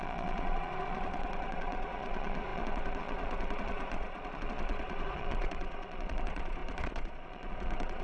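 A vehicle's engine running loud and steady, holding nearly constant revs, with a dense mechanical rattle under the engine note.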